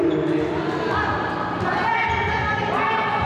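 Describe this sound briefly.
Live basketball game sound in an echoing gym hall: a basketball bouncing on the court with players and spectators calling and shouting throughout.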